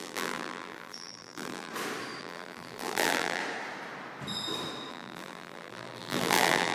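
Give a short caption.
A squash rally.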